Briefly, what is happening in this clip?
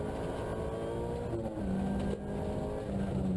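Nissan Micra K11 rally car's engine heard from inside the cabin, revving hard through the gears on a gravel stage.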